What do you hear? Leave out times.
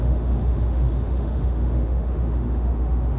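Steady low engine and road rumble heard inside a lorry cab at motorway speed.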